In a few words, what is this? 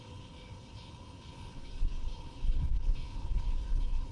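steam locomotive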